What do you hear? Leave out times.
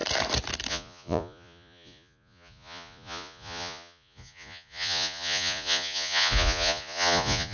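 Foil wrappers of 1999 Topps Chrome card packs being torn open and crinkled by hand, in two spells of dense crackling.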